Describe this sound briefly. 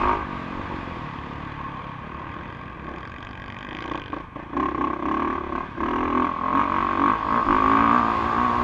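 Dirt bike engine revving hard and backing off over and over, pitch rising under throttle and dropping as the throttle is rolled off, heard from a camera mounted on the bike.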